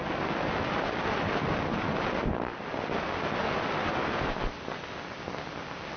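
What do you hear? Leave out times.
Hiss and crackle of an old 16mm film soundtrack playing over the film leader, with scattered sharp pops and clicks.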